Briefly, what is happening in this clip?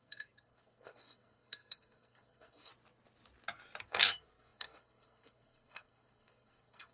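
Eating sounds: utensils tapping and clinking against bowls and dishes in scattered, irregular clicks.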